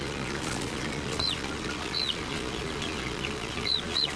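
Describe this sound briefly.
Young broiler chickens in a crowded shed calling with many short, high peeps, over a steady low mechanical hum.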